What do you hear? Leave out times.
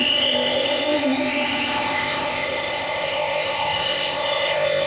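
Electric drive of an industrial pallet lift starting up.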